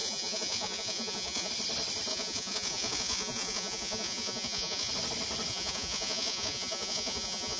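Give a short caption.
Narrow-gauge steam locomotive Peter Pan, a Kerr Stuart Wren-class saddle tank, working hard up a steep bank: a continuous rush of exhaust chuffing and steam hiss, heard close up from the footplate.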